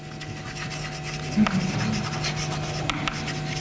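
Chalk scratching and rubbing on a chalkboard in short, irregular strokes as a word is written by hand, over a steady low hum.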